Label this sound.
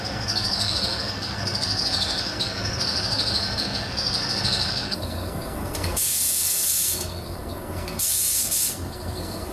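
spray gun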